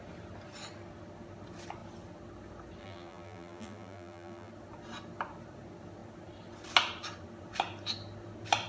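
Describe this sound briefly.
Kitchen knife cutting fruit against a cutting board.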